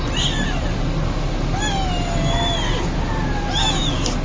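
Kitten mewing: three high calls, a short one near the start, a longer one in the middle that dips in pitch as it ends, and another short one near the end.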